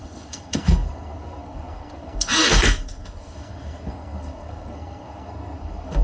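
Cordless 18-gauge brad nailer firing nails into a wooden window apron: three short shots, at the start, about two and a half seconds in and near the end, with a lighter knock about half a second in.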